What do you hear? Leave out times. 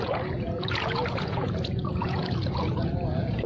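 Shallow swamp water sloshing and splashing irregularly as someone wades through it.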